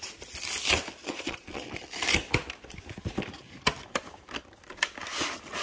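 Cardboard collector box and its plastic insert being handled and opened: irregular crinkling and rustling with sharp clicks and taps, with a longer stretch of crinkling near the end.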